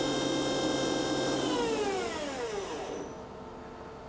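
Main spindle of a Nakamura-Tome TW-20MM CNC turning center whining steadily at 2700 RPM, then spinning down to a stop, its pitch falling away over about a second and a half from just under two seconds in. A quieter steady machine hum remains after it stops.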